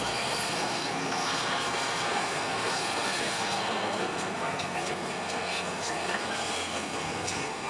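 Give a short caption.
Steady cabin noise of a moving motor coach: engine and road rumble with tyre noise.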